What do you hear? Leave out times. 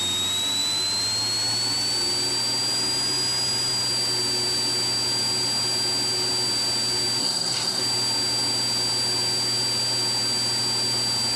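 Cessna T206's turbocharged six-cylinder engine brought up to takeoff power.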